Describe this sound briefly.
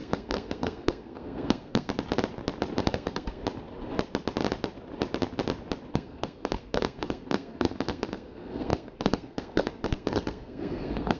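A dense barrage of aerial firework shells bursting: a rapid, near-continuous string of overlapping bangs and crackles.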